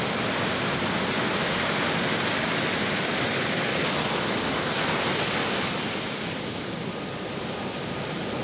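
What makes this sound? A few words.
ocean surf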